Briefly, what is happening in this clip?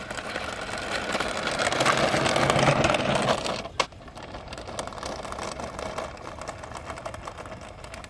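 Remote-control car's electric motor whirring and its wheels crackling over rough ground, growing louder as the car comes close.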